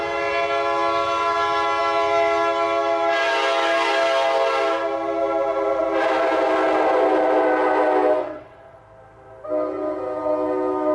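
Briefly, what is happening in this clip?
Nathan K5LA five-chime locomotive air horn, a Holden double-tagged casting, sounding one long steady chord that grows louder as it is held.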